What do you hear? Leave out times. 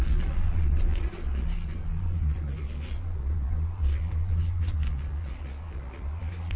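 Soft rubbing and scratching of acrylic-looking yarn being drawn through stitches by a metal crochet hook close to the microphone.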